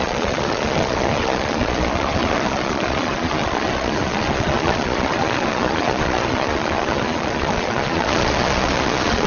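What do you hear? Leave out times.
Steady rushing of a small, fast river running over rocks and shallow rapids.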